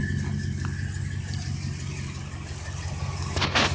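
A 1983 Dodge D150's 318 V8 idling steadily through dual Flowmaster mufflers, shortly after a cold start. A brief scuffing noise sounds near the end.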